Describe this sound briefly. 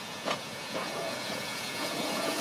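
Steam locomotive Twizell, an 1891 Robert Stephenson 0-6-0 tank engine, approaching with its train.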